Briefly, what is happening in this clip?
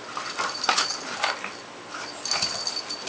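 Pug puppy moving about on a wooden floor.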